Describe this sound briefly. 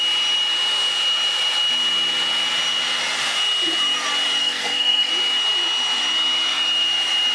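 Hot air brush running: a steady rush of blown air with a high, even fan whine.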